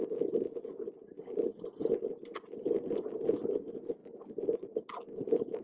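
Wind buffeting the microphone on a motorboat running over choppy water: a gusty rumble that swells and drops, with scattered sharp knocks.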